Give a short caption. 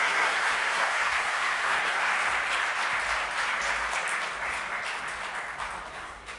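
Audience applauding.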